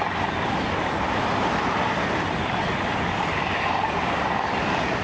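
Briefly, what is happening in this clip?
Double-deck TGV Duplex high-speed train passing close at line speed.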